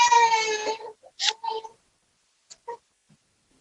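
A cat meowing: one drawn-out high meow about a second long, falling slightly in pitch, followed by a couple of short, fainter sounds.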